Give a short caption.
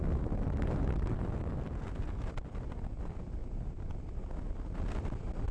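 Heavy wind buffeting on a motorcycle rider's helmet-camera microphone at speed, a loud, rumbling rush with the motorcycle running underneath.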